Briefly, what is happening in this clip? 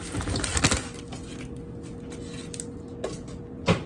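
Snack packaging, a plastic chip bag and a foil wrapper, crinkling and rustling as it is handled.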